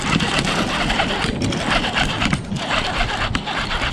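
Close handling noise: hands rubbing and fumbling with a baitcasting rod and reel right by the microphone, a steady scraping rustle with scattered small clicks.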